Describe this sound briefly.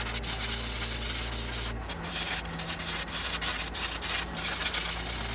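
A wooden stick stirs acrylic paint in a plastic cup, making faint scattered scraping clicks.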